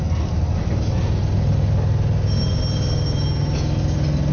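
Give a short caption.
Cabin sound of a KiHa 48 diesel railcar under way.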